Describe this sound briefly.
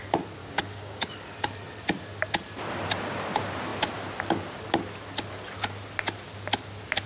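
Stone pestle pounding in a stone mortar.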